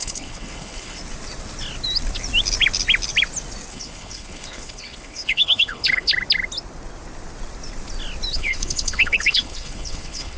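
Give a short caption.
Small birds chirping and calling.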